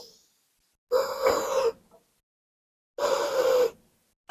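A man's heavy, labored breathing as he strains through a weight-training set near failure: two long, hissing breaths about two seconds apart, then a short one near the end.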